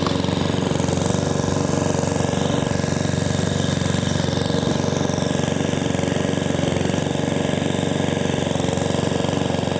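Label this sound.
lawn mower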